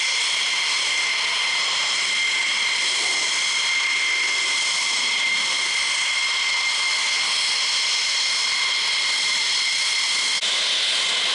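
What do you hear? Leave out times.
Polish Air Force two-seat F-16D's Pratt & Whitney F100 turbofan running at taxi power: a loud, steady high whine over a rushing noise.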